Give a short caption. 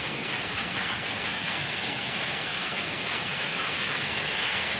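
Freight train of tank wagons rolling past.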